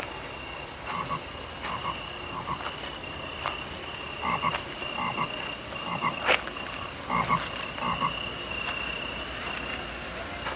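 Short croaking animal calls repeating in pairs and small clusters, loudest about two-thirds of the way through.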